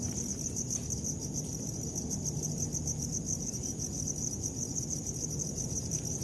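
Crickets chirping in a steady, high, continuous trill.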